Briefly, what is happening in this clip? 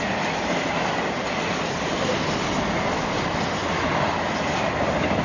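DB Cargo Class 66 diesel locomotive, with its two-stroke V12 engine, passing at speed on a container freight train.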